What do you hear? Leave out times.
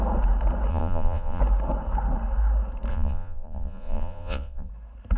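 Mountain bike rolling fast over a loose gravel trail: knobby tyres crunching on stones and the bike rattling over the bumps, with steady wind rumble on the camera microphone.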